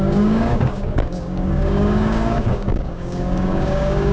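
Turbocharged Mitsubishi 4G63T four-cylinder of a Lancer Evolution VI conversion, built to about 800 hp, heard from inside the cabin under hard acceleration. The revs climb, drop at a gear change a little over half a second in, climb again, drop at a second shift about two and a half seconds in, then climb once more.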